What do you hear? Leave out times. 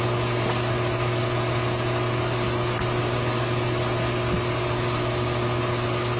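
A steady background hum and hiss, with a handful of light clicks from small metal carburetor linkage rods and arms being fitted by hand.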